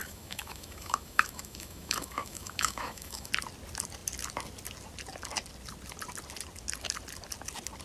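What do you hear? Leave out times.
A Shiba Inu gnawing a knotted dog chew bone: a run of irregular crunching clicks, with a few louder cracks.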